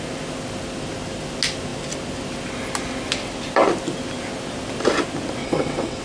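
A few short, sharp clicks and knocks of small hard objects being handled, over a quiet room with a faint steady hum. The loudest is a knock a little under four seconds in, with a brief ring.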